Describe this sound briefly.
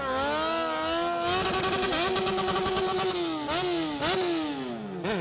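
A sport bike's engine is revved hard during a burnout, its pitch rising and falling again and again while the rear tyre spins.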